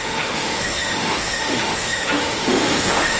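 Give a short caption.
Braher Medoc table band saw running and cutting fish: a steady hiss and whine from the blade.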